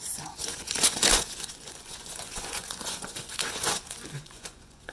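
Plastic wrapping crinkling and tearing as it is pulled off a packaged artist's canvas, loudest a little over a second in and dying away after about four seconds.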